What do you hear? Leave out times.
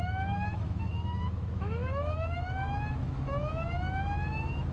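A ship's siren whooping.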